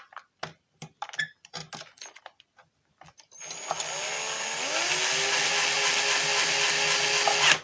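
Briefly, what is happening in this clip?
Cordless drill/driver driving a screw. Light clicks and taps come first.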